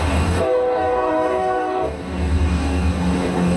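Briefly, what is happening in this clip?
Freight locomotives, an EMD SD45-2 leading an SD40-2, rumble past under power. The air horn sounds two long blasts, a short and a long: the standard grade-crossing signal.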